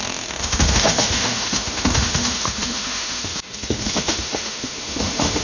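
Mountain bike rolling down a dirt trail strewn with dry leaves: the tyres crunch over the litter amid irregular clicks and rattles from the bike. The sound drops out briefly a little under three and a half seconds in.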